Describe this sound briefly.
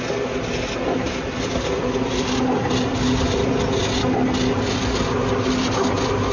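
SAGA A3 Pro decal die-cutting machine cutting a sticker sheet: a steady motor whir from the cutting head and feed rollers, with frequent small ticks as the blade carriage moves.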